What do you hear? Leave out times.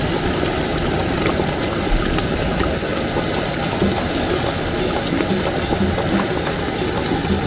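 Liquid pouring and splashing steadily.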